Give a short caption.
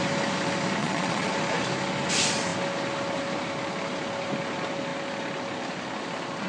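A steady engine hum holding one pitch, over a rushing noise from a large burning boat, with a few sharp pops.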